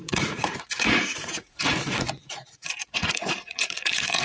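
Perforated cardboard door of an advent calendar being pushed in and torn open by hand, with scratching and rustling of the cardboard in irregular bursts and sharp clicks.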